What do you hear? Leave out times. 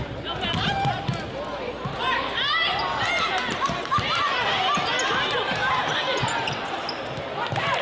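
Basketball dribbled on a hardwood gym floor amid steady crowd chatter in a large hall, with sneakers squeaking on the court.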